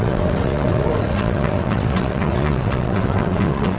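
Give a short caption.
Roller coaster train climbing away from the station: a steady mechanical rumble with quick, irregular clicking.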